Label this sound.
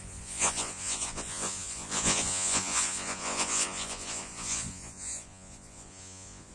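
plastic bag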